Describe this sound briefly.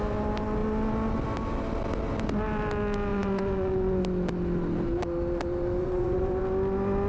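Kawasaki Z900's inline-four engine through a loud SC Project aftermarket exhaust, pulling under throttle while riding.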